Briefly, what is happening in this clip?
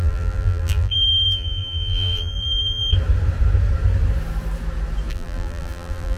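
Steady low engine rumble, as heard inside a running vehicle.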